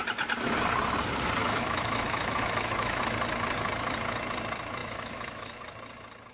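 Vehicle engine running, loud at first and fading away over several seconds before cutting off.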